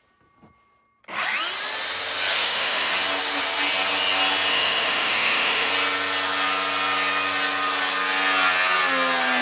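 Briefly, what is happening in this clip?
Power tool working wood in several runs.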